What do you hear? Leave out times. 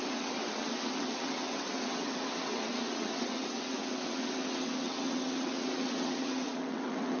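Compressed-air paint spray gun hissing steadily as paint is sprayed onto the rocker panels.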